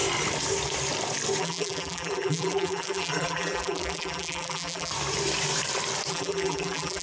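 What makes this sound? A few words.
frying food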